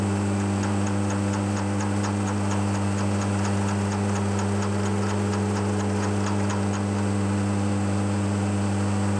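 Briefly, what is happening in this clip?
Milling machine running steadily with a double-angle cutter taking a pass along a brass clamp jaw, giving a steady hum from the motor and spindle.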